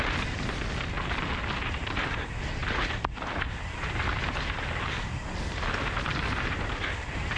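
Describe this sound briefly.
Steady wind buffeting on an action camera's microphone as a Canyon Strive enduro mountain bike descends a dirt trail at speed, with tyre noise and frequent short knocks and rattles from the bike going over bumps.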